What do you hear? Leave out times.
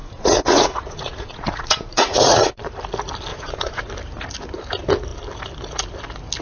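Close-miked eating of spicy rice noodles in broth: wet chewing and mouth clicks, with a few louder short bursts of slurping or biting.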